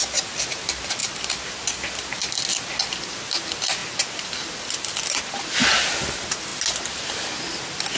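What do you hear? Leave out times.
Scattered sharp clicks and light rustles of paper handling as foam adhesive dots are peeled from their backing sheet and pressed onto a small piece of cardstock.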